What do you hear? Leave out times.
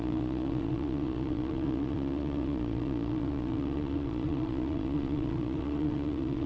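John Deere 4066R compact tractor's diesel engine running steadily under load, driving a PTO flail mower as it mows a woodland trail, as one even, steady drone.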